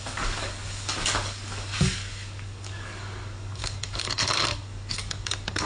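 Handling noise from the phone that is streaming the video: a single knock, then scratchy rubbing and clicks from about three and a half seconds in, over a steady low hum.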